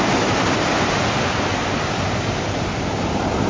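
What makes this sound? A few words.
ocean waves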